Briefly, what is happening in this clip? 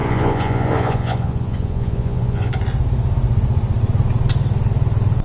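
A small engine running steadily.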